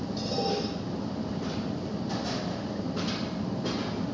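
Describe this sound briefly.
Hand squishing and pressing a wet chicken kebab mixture against a steel bowl in irregular strokes, over a loud, steady mechanical rumble.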